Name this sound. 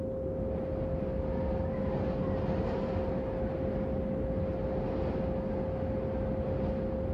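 sine tone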